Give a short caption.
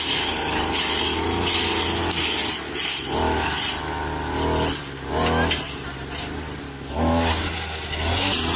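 Brush cutter engine running at high speed, its metal blade chopping dried grass into chaff.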